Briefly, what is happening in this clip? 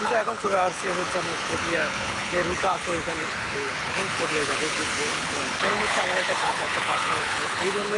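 A man talking, with a steady wash of road traffic noise behind his voice.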